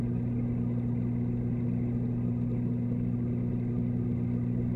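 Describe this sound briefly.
Steady low electric hum of reef-aquarium pumps, heard through the water by an underwater camera: an even drone with a deep tone and its overtone that never changes.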